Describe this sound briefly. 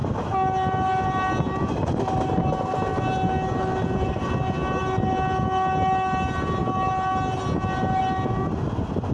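Passenger train running at speed, heard from an open coach window or door as a steady rush of wheel and wind noise.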